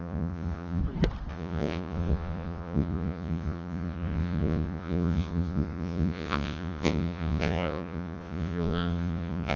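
Sharp pops of pitched baseballs smacking into a catcher's mitt, the loudest about seven seconds in, just after the pitcher's delivery, with a few lighter pops around it.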